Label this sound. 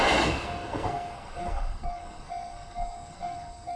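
level crossing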